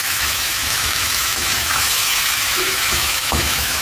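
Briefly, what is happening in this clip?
Chopped bitter gourd and its peel sizzling as they fry in oil in a metal pan, with a spatula stirring through them. The sizzle is steady throughout.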